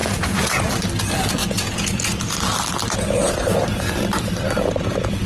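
A stack of magazines and loose toys being handled and shifted: scattered rustles and light knocks of paper and plastic over a steady low background hum.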